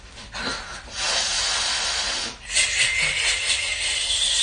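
A woman breathing out hard through pursed lips in two long, hissing breaths, the first starting about a second in and the second soon after. These are deep breaths taken while shaking the whole body in a breathing exercise.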